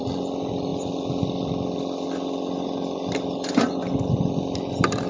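A steady engine drone runs throughout, with a few light clicks and taps of plastic bottles and a plastic pipe being handled, about four in the second half.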